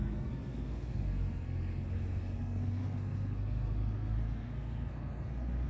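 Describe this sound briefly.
Road traffic on a busy city road.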